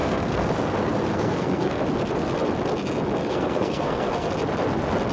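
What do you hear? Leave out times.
Motorboat under way: a steady noise of wind and water against the hull, with the boat's engine droning underneath.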